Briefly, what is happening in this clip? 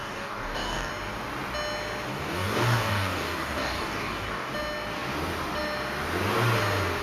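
Volkswagen Passat's 1.8-litre turbocharged four-cylinder engine running, revved up and back down several times, heard from inside the cabin.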